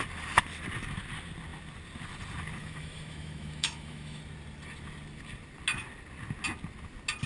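A cast net being handled as shrimp are picked out of it: scattered light clicks and taps, over a faint steady low hum that fades about two-thirds of the way through.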